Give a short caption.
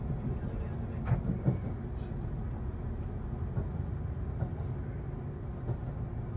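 Cabin running noise of an HC85 series hybrid diesel-electric express train: a steady low rumble heard from inside the passenger car, with occasional faint clicks.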